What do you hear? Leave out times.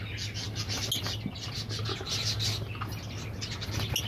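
Lovebirds chattering with a steady stream of quick, high chirps.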